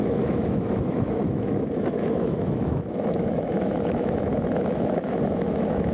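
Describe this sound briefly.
Longboard wheels rolling fast on asphalt in a continuous steady roar, mixed with headwind buffeting the microphone.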